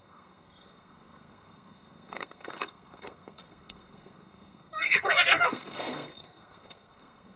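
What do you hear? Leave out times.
Stray cats squabbling over food.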